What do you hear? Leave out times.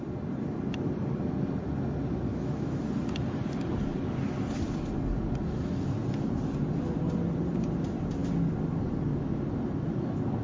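Cabin noise of a Hess Swisstrolley 3 articulated trolleybus under way: steady road rumble with a low electric drive hum that drifts up and down in pitch, and scattered light clicks and rattles.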